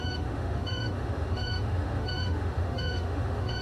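In-cab warning alarm of a 2013 International truck beeping steadily, about one and a half short beeps a second, the alarm that sounds with its active stop-engine light and DPF fault. A steady low engine rumble runs beneath.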